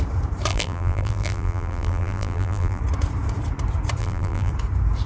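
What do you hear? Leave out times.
Scattered sharp clicks and taps of small makeup containers and tools being handled, over a steady low rumble inside a car.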